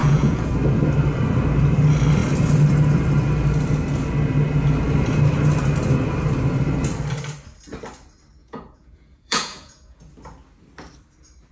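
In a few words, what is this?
floor machine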